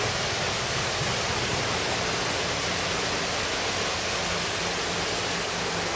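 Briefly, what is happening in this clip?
A mountain torrent's water rushing over a gravel and stone bed: a steady, even hiss.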